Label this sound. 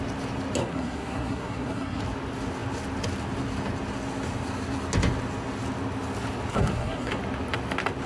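kitchen equipment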